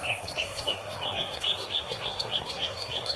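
Birds chirping: a fast series of short, high chirps that quickens after about a second and a half, over a faint steady drone.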